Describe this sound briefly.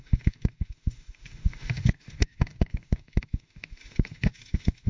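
Mountain bike clattering down a rough dirt trail: a rapid, irregular stream of sharp knocks and rattles as the bike jolts over the ground, over a steady hiss of wind.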